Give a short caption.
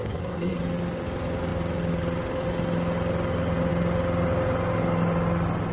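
Toro ProStripe 560 walk-behind rotary mower's petrol engine running at a steady speed while cutting grass.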